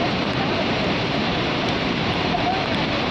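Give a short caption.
Steady rush of flash floodwater, the swollen Whetstone Brook pouring over and across a washed-out road.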